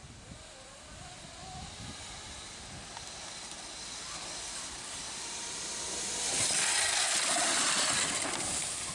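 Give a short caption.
Electric dirt bike riding up to a jump.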